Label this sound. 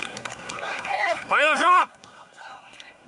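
shouting voices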